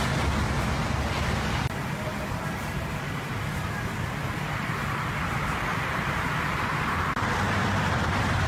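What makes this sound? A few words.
ambient noise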